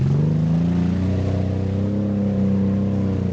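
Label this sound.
SUV engine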